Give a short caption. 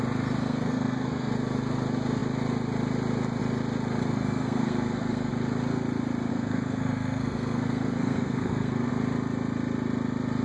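Craftsman riding lawn tractor's engine running steadily while the tractor is driven.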